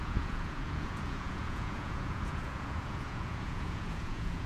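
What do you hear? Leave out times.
Outdoor street ambience: wind rumbling on the microphone over a steady hiss of road traffic, slowly fading.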